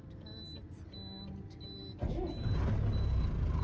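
Truck cab warning buzzer beeping steadily, about three beeps every two seconds, over a low rumble. About halfway through, a much louder low engine rumble sets in suddenly and carries on under the beeps.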